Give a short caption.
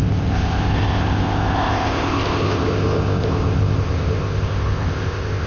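Low, steady rumble of wind and clothing rubbing on a body-worn action camera's microphone as the wearer walks.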